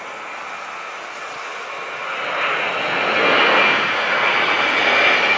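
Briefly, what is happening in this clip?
Twin jet engines of a British Airways Airbus A320-family airliner at takeoff power.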